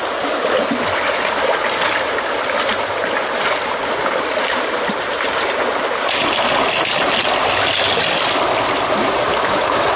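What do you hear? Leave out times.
Water running and trickling steadily, with louder bouts of splashing and sloshing as clothes are washed by hand.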